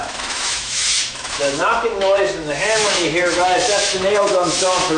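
Stiff push broom scrubbing a wet, soapy concrete floor, the bristles scraping in repeated strokes about once a second. A wavering pitched sound runs alongside from about one and a half seconds in.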